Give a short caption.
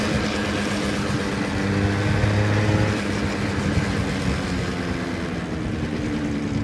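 Yamaha motorcycle engine running under way as it is ridden.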